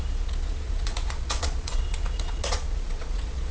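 Typing on a computer keyboard: scattered keystroke clicks, bunched in the middle, with a couple of sharper key strikes.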